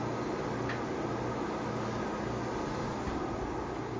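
Small air compressor running steadily with a low, pulsing hum.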